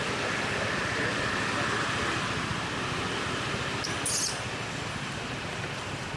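Steady outdoor background hiss, with a short crackle of dry leaf litter underfoot about four and a half seconds in as a long-tailed macaque walks over it.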